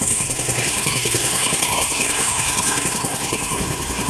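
A small engine idling steadily with a rapid, even pulse.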